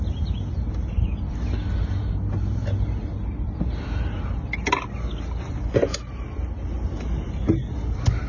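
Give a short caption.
A few light clicks and knocks as PVC pipe and a plastic three-way valve are handled and fitted together, over a steady low rumble.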